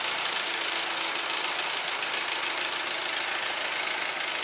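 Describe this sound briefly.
Yale forklift's engine running steadily while it holds the load in position.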